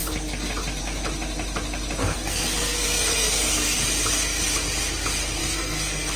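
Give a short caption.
Robotic milking machine working under a cow: a steady hiss of spraying water and air.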